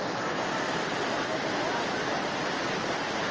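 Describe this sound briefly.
Heavy rain pouring down, a loud, steady, dense hiss.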